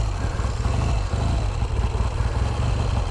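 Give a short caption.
1956 Triumph T110's 650 cc parallel-twin engine running steadily at idle.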